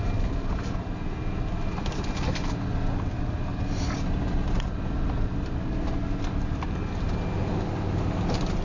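Off-road vehicle's engine running steadily as it ploughs through deep snow, heard from inside the cab, with scattered knocks and scrapes of snow and branches against the body.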